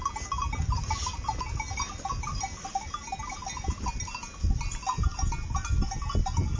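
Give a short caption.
A flock of sheep passing close by on a gravel track, many small bells clinking without pause.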